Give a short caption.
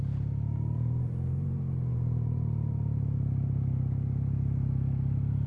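BMW R1200GS Adventure's boxer-twin engine idles steadily.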